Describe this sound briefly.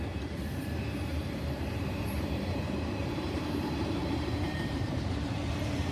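A freight train's autorack and tank cars rolling past at steady speed, with the continuous noise and clatter of steel wheels on rail.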